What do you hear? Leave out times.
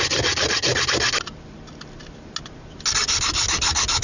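Sandpaper rubbed quickly back and forth over a 3D-pen plastic part: two short spells of rapid strokes.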